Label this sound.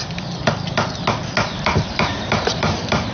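knocking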